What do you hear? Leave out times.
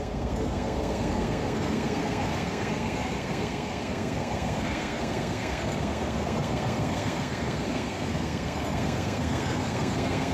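Avadh Assam Express passenger train running through the station at speed, its red-and-grey LHB coaches passing close by. The wheels make a loud, steady rumble on the rails.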